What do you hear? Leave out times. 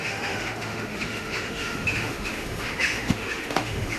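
Farmyard birds: small birds chirping and poultry calling on and off, with a low hum coming and going underneath.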